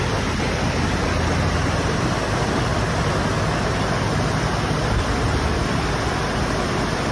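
Steady rushing of a shallow forest stream running over rock ledges in small cascades.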